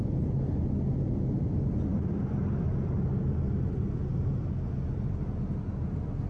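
Steady cabin noise of a Boeing 787-9 airliner in cruise, a constant low rumble of engines and airflow heard from inside the cabin.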